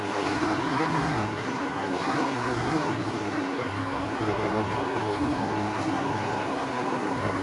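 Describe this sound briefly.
09-3X track tamping machine running, its diesel engine and hydraulics giving a steady loud drone and hum.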